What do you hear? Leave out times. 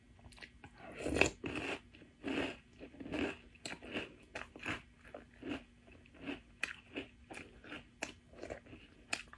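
Close-up crunching and chewing of crisp, sweetened corn cereal (French Toast Crunch), eaten a spoonful at a time: a dense, irregular run of sharp crunches.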